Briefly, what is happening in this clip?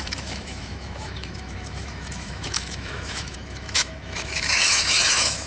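Green palm leaflet being stripped and split by hand: scattered small crackles and rustles.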